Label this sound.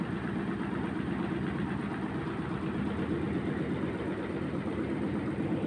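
engine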